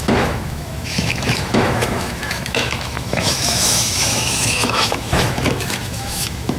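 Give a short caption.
Small plastic tint squeegee working wet window film along the bottom edge of a car door window: a few faint clicks and taps of the tool on the glass.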